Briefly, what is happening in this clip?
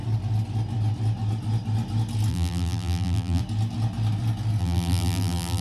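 Ram pickup's Hemi V8 idling just after a cold start, exhaust cutout open so it bypasses the mufflers.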